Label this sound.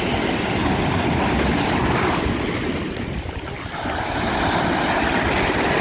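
ocean waves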